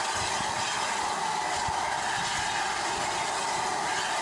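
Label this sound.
steam locomotive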